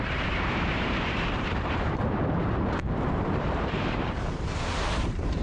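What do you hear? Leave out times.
Wind buffeting the microphone of a body-worn action camera during a fast ski run, with skis hissing and scraping over firm groomed snow. The rush swells and dips with each turn.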